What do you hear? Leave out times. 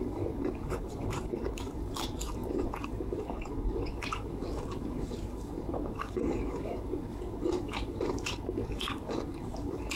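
Close-up mouth sounds of a person chewing chicken biryani.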